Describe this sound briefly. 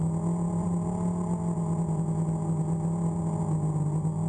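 DJI Phantom quadcopter's electric motors and propellers humming steadily, heard close up from the camera on board, the pitch wavering up and down as the motors speed up and slow down in strong wind.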